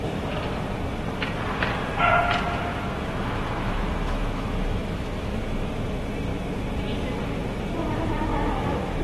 "Terrace_at_sunset_wth string quartet in background in the time of COVID19" Soundscape
Chapter XXXVI of Ascolto il tuo cuore, città. I listen to your heart, city
Tuesday April 7th 2020. Fixed position on an internal terrace at San Salvario district Turin, three weeks after emergency disposition due to the epidemic of COVID19.
Start at 7:46 p.m. end at 8:21 p.m. duration of recording 34'43'', sunset time at 8:04.